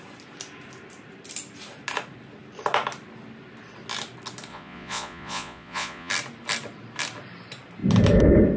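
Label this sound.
dog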